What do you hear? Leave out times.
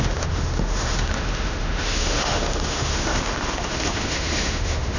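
Steady low outdoor rumble with a few soft, sharp clicks and light rustling scattered through it.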